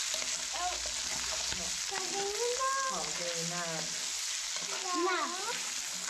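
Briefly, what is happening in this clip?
Food sizzling and frying in a pan with stirring, a steady hiss throughout.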